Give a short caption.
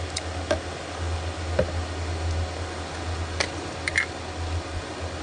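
A steady low hum with scattered small clicks and taps over it.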